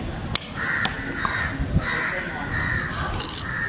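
Crows cawing over and over in short, harsh calls. A few sharp knocks come from a knife cutting tuna on a wooden chopping block.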